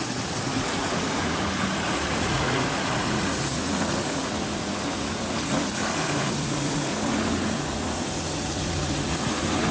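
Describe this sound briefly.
Pressure washer running: a steady motor hum under the hiss of the water jet blasting rust and dirt off a steel trailer frame.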